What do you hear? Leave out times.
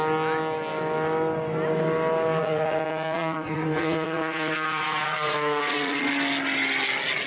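Extra 330SC aerobatic monoplane's six-cylinder Lycoming engine and propeller running at power through aerobatic manoeuvres.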